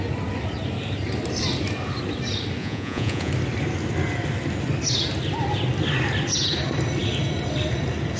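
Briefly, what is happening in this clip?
Birds chirping: short, high, downward-sweeping calls scattered throughout, over a steady low background rumble.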